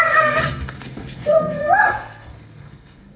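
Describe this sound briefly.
A young child's high-pitched, drawn-out voice.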